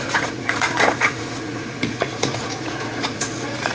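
Tarot cards being handled: a scatter of short, irregular clicks and snaps, several close together in the first second and a few more spread through the rest.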